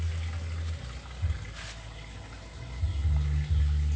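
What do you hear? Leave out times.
Wind and handling noise on a hand-held phone's microphone.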